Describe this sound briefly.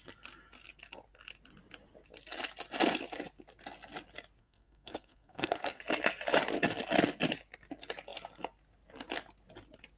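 Foil trading-card pack wrappers crinkling and being torn open.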